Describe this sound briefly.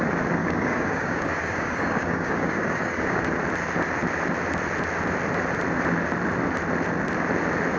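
Steady rush of airflow mixed with the even hum of an RC plane's electric motor and propeller in flight, picked up by a small camera mounted on the plane.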